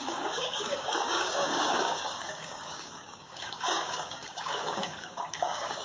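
Water splashing and sloshing in a small inflatable pool as children swim and wade through it, irregular, with a few sharper splashes in the second half.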